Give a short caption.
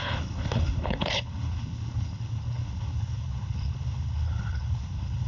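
A cricket chirping in an even, steady rhythm, high-pitched, over a low background rumble.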